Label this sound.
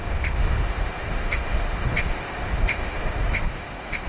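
woodpecker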